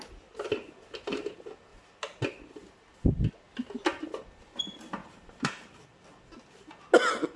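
Clear plastic bowl and lid of an Amway E-3288-J food processor being twisted and fitted on its base: a string of short plastic clicks, knocks and scrapes, with a dull thump about midway and a louder clatter near the end.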